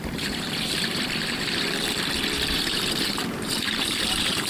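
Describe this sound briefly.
Small wooden boat's engine running steadily as the boat moves slowly along.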